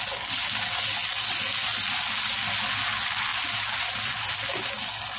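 Whole spices sizzling in hot oil and butter in a kadhai as they are stirred with a spoon, the tempering step at the start of a curry. The sizzle is loudest about one and a half seconds in and eases off a little toward the end.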